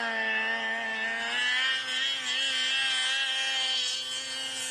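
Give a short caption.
Stock Polaris Dragon snowmobile's two-stroke engine running hard under throttle.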